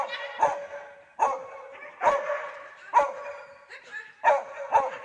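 A dog barking repeatedly, about seven sharp barks at irregular intervals of half a second to a second, echoing in a large hall.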